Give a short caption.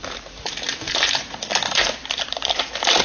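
Foil Panini Prizm baseball card packs being torn open and crinkled by hand, in irregular crackly bursts.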